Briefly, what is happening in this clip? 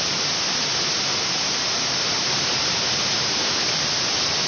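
General Electric J79 axial-flow turbojet running steadily on a test stand: a loud, even rush of jet noise with a strong high-pitched hiss on top.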